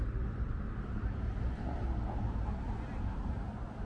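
City street traffic: cars driving through an intersection, with wind rumbling on the microphone and faint voices of people nearby.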